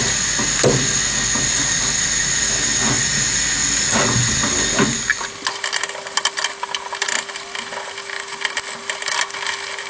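Silicone spatula stirring and scraping a thickening peanut butter and maple syrup mixture in a non-stick saucepan on a gas hob. For about the first half a steady hiss runs under a few scrapes; then the hiss drops away abruptly and quick, irregular clicks and scrapes of the stirring fill the rest.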